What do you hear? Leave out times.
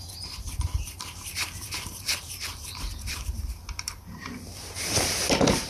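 Gloved hands handling and taking apart an old tin coffee grinder with its wooden drawer: scattered small clicks, rustles and knocks of metal and wood.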